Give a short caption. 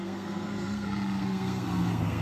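Rally car engine running hard on a tarmac stage.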